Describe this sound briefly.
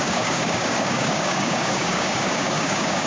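Steady rushing of running water, like a stream or small waterfall, starting abruptly and holding one even level throughout.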